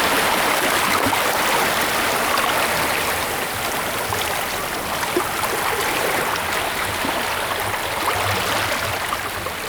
石雨傘漁港, Chenggong Township - sound of the waves
Small fishing port, Birdsong, Sound of the waves
Zoom H2n MS +XY